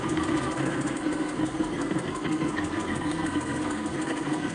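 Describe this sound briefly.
Homemade single-cylinder oscillating (wobbler) steam engine running steadily on steam from a small boiler fired by a single burner, making a fast, even mechanical beat.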